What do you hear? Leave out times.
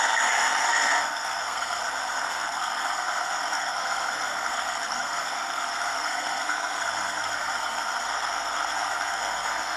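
ESU LokSound sound decoder in a Piko H0 model of a BR 118 (V 180) diesel locomotive, playing its diesel engine sound through the model's small loudspeaker.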